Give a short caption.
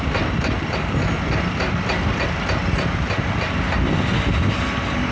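JK CM358 crawler drill rig drilling into rock, its hammer knocking rapidly and evenly, over the steady hum of diesel machinery.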